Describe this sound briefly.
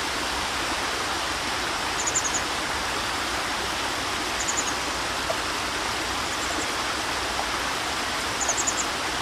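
Outdoor nature ambience: a steady, even rushing hiss.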